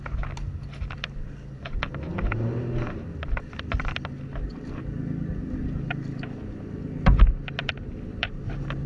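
A lifeboat's engine runs steadily underneath frequent knocks and clatter from the tow rope and deck fittings being handled. There is one loud thump about seven seconds in.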